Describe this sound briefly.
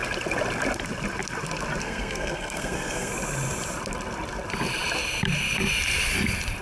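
Underwater ambience recorded by a diver's camera.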